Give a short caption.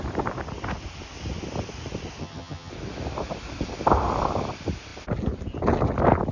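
Strong wind buffeting the phone's microphone in irregular gusts.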